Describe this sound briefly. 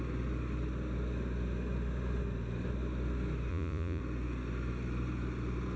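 IHI IS-20S mini excavator's diesel engine running steadily while the boom, arm and bucket are worked. Its low note shifts a few times as the hydraulic load changes.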